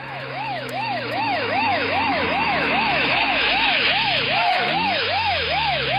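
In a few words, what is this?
siren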